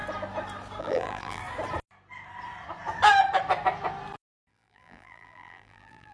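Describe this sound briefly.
Gamefowl roosters crowing and hens clucking, with dense overlapping calls in the first part. The sound cuts off abruptly a few times.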